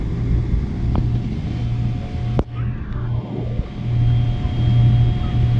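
Airliner cabin noise: a steady low rumble from the jet, with a single sharp click about two and a half seconds in, after which a faint steady whine is also heard.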